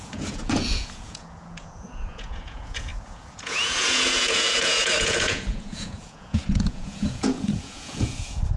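Cordless drill-driver spinning up and running for about two seconds with a steady high whine, driving a screw into an aircraft propeller spinner. Knocks and clatter of tools being handled come before and after it.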